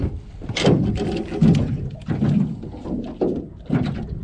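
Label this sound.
boat hull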